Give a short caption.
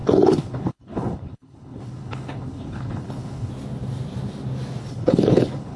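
OxiClean stain-remover powder pouring into a glass canister: a soft granular hiss.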